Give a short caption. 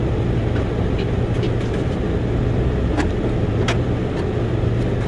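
Scattered light clicks and taps of hand tools on metal as the timing cover of a Ford 5.0 V8 is pried loose.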